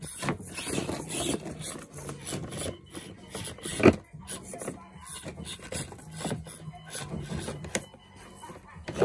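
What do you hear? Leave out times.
RC scale crawler truck climbing over sticks, a clear plastic egg carton and rocks: irregular scraping, crinkling and clicking of its tires and chassis against wood, thin plastic and stone.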